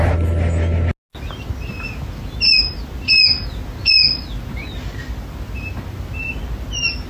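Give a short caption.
Baby chicks peeping: about seven loud, short falling peeps in two bunches.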